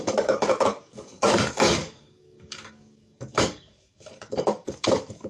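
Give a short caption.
Hard plastic sport-stacking cups clattering in rapid bursts of clicks and clacks as they are stacked up into pyramids and swept back down, with brief pauses between sequences.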